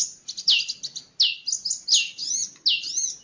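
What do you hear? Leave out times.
Bird-lure recording of small songbirds, sunbird and bar-winged prinia (ciblek), calling.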